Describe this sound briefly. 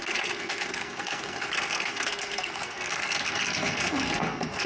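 Rotary-roller parts/sprue separator running, with small plastic moulded parts and sprues clattering and clicking continuously as they tumble over the turning rollers.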